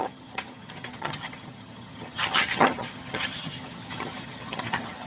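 Pages of a large hardcover picture book being handled and turned: soft paper rustles and small taps, the loudest about two to two and a half seconds in, over a faint steady hum.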